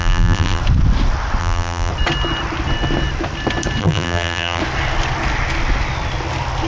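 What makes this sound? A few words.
variometer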